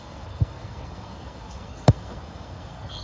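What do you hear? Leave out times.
A football struck hard with the foot.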